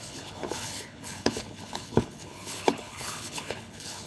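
Hands kneading a flour, salt and water dough in a stainless steel bowl: several irregular knocks and taps of hands and dough against the metal bowl.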